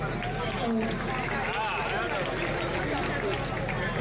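Voices of people talking outdoors, with the general chatter of a street gathering.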